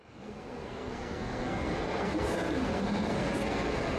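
Railway station ambience fading in: the steady rumbling noise of a train running on the tracks, rising over the first two seconds.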